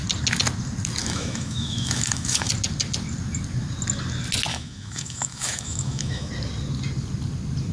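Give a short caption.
Scattered light ticks and rustles over a low rumble.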